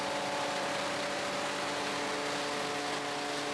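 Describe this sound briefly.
TLD ground support cart running steadily, supplying the parked aircraft through a yellow hose: a steady machine and fan hum with several droning tones over a rushing noise.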